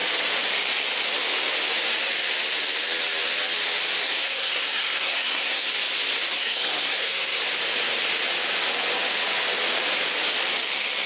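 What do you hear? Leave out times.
Several racing quads (ATVs) running laps together on an indoor dirt track, their engines blending into one loud, steady drone with overlapping pitches that rise and fall as the riders work the throttles.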